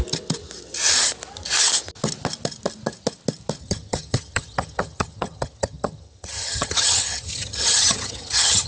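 Small hand trowel working a wet concrete surface: two scraping strokes, then a run of quick light taps, about five a second for some four seconds, then three more scraping strokes.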